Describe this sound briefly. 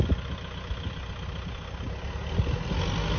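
Kubota M6040SU tractor's diesel engine running under load as the tractor works through deep, loose sandy soil with its wheels sunk in.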